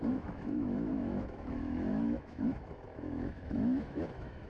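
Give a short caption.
Enduro motorcycle engine ridden off-road.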